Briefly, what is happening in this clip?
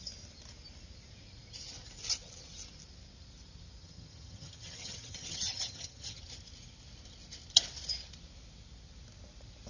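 Cucumber vines and leaves being handled while cucumbers are picked: faint rustling with scattered sharp snaps and clicks.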